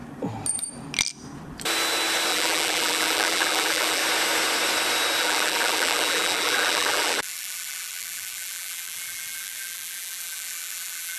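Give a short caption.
A few sharp taps and clicks of hand tools working a pin punch on a wooden knife handle.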